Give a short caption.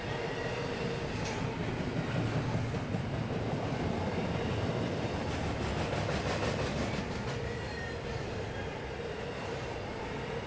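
Double-stack intermodal container train rolling past close by, a steady loud noise of steel wheels on rail and passing well cars.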